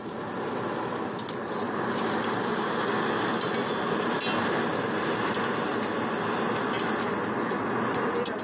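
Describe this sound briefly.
Hand-cranked forge blower, driven by a bicycle-wheel pulley and belt, forcing air into a clay forge's fire.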